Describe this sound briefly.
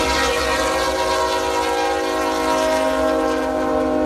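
Union Pacific GE AC45CCTE (GEVO) locomotive's K5HL five-chime air horn blowing a crossing signal.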